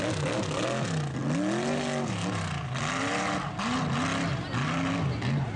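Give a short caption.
Mud racing buggy's engine revving hard.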